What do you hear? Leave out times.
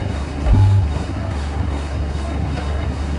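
A machine's steady low hum.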